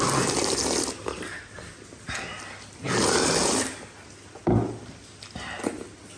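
A person slurping noodles and broth from a bowl in two long slurps, one at the start and another about three seconds in, with a sharp click about four and a half seconds in.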